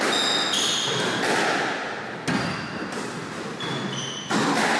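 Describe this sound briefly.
A squash rally.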